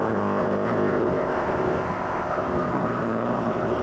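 2008 Yamaha FZ6 Fazer's inline-four engine running at road speed. About two seconds in the engine note falls and settles at a lower steady pitch.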